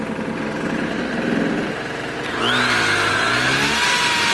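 Small two-stroke engine of a United Power GG950DC portable generator running steadily. About two and a half seconds in, the electric drill plugged into it starts with a rising whine that settles to a steady pitch, and the engine's note dips and then recovers as it takes the load.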